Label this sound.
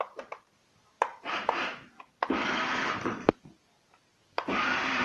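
toy car motor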